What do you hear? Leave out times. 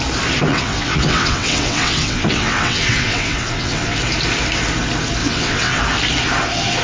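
Handheld shower sprayer running water over a wet dog in a bathtub: a steady spray, with a few sharp knocks along the way.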